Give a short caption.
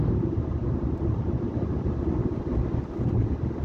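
Car cabin noise while cruising on a highway.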